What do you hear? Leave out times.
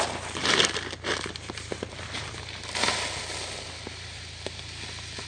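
Plastic fertilizer sack rustling and crinkling as it is handled and tipped toward a plastic tub, with many small crackles.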